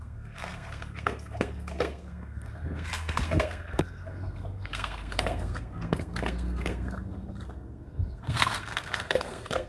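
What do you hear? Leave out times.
A dog eating dry kibble.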